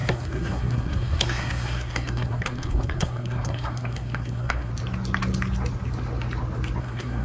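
Domestic cat eating dry kibble mixed with Churu lick treat from a ceramic bowl: faint, irregular crunches and small clicks as it chews and licks.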